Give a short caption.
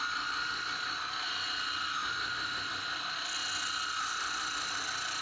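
Oscillating spindle sander running, with a hardboard template pressed against its sanding drum.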